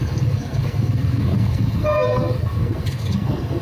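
A short vehicle horn toot about two seconds in, over a steady low rumble.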